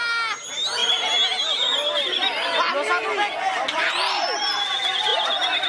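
Several caged white-rumped shamas singing at once, a dense tangle of whistles and trills, with a rapid high warbling trill held for over a second twice, about half a second in and again near the end. People shout underneath.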